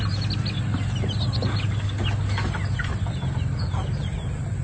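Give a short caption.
Mother hen and her chicks calling.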